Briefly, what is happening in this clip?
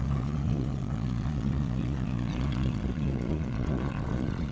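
Airboat running on the water, its Continental O-200 aircraft engine and propeller droning steadily.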